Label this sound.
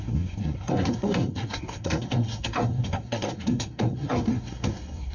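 knocks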